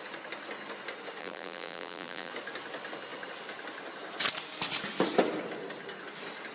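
Automatic sticker labeling machine running, its slat-chain conveyor and label-applying mechanism giving a steady mechanical clatter with a faint steady high tone. Several sharp clacks come about four and a half to five and a half seconds in, the loudest sound.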